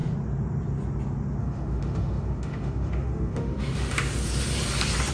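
Vinyl stripe film being worked by hand during a dry application: a few light ticks, then a longer rustling hiss about four to five seconds in. A steady low hum runs underneath.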